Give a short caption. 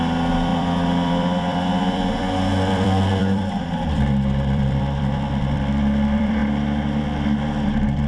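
Motor scooter engine running steadily under load, with wind rush over the fork-mounted microphone.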